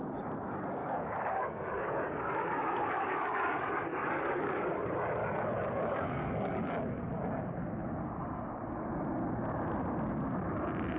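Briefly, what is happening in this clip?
F-35A Lightning II fighter jet's single turbofan engine heard as it flies overhead: loud, continuous jet noise with a hollow tone that sweeps up and down as the aircraft moves across the sky, and sharp crackles through it.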